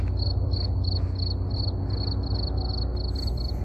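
A cricket chirping steadily, about three chirps a second, over a low rumble.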